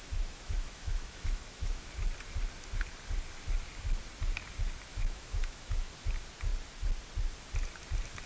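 Low rhythmic thumping rumble on the action camera's microphone, about four thumps a second, with a few faint clicks.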